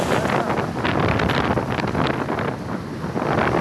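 Heavy wind buffeting on the microphone of a moving motorcycle at road speed, an irregular gusty rush that covers any engine or traffic sound.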